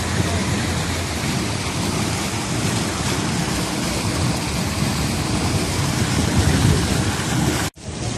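Steady rush of fountain water splashing into a stone pool, with wind buffeting the microphone. The sound drops out for a moment near the end.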